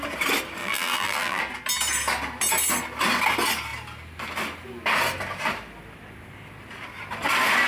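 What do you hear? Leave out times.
Stainless-steel dishes and pots clinking and clattering in a basket as a metal snake hook prods and shifts them.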